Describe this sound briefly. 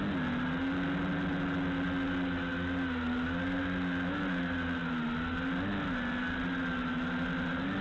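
JJRC H8D quadcopter's motors and propellers buzzing in flight, the pitch wavering up and down as the motors speed up and slow down.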